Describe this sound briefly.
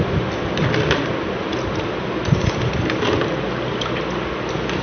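Plastic spoon stirring coconut milk in a plastic bowl to dissolve the added sugar, with light, irregular clicks and scrapes against the bowl. Underneath runs a steady fan-like whir.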